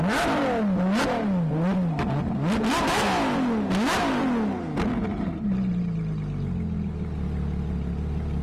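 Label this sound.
car engine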